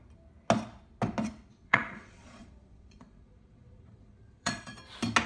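Kitchen knocks and scrapes of a cleaver and a ceramic plate at a wooden chopping board: four sharp knocks in the first two seconds, then a brief clatter about five seconds in.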